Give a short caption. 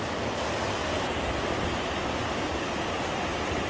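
Small three-tiered waterfall on a mountain stream, water cascading over boulders into a pool with a steady, even rushing.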